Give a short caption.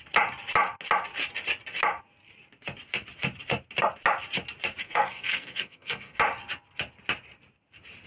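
A large knife chopping into and splitting open a cooked bamboo tube, which is how the bamboo is opened to get the food out.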